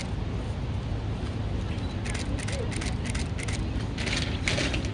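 Camera shutter clicking in quick runs of sharp clicks, over a steady low hum and faint background voices.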